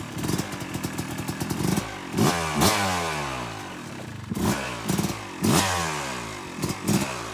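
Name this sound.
dirt bike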